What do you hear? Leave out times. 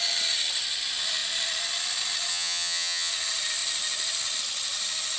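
Small DC electric motors and gearing of a homemade 3D-printed model tractor whirring steadily as its model rotavator spins and tills sand.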